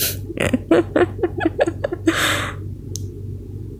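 A woman laughing softly into the microphone in a run of short breathy bursts, with a quick breath near the start and a longer breathy exhale about two and a half seconds in.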